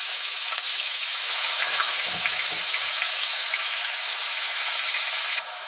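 Cut water lily stems sizzling hard in hot oil in a kadai just after being added, with scattered small crackles. The sizzle drops to a quieter level about five and a half seconds in.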